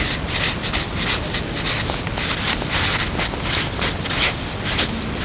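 Felt-tip marker writing on lined notebook paper: short rubbing strokes as each letter is drawn, about three a second.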